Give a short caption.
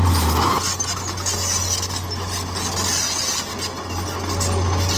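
Heavy diesel earthmoving machinery running continuously as it works the soil.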